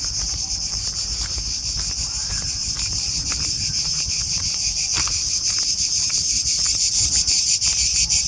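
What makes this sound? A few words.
cicada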